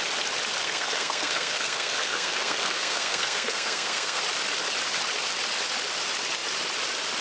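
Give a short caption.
Small waterfall splashing steadily down rock: thin streams of falling water make an even, hissing splash with little low rumble.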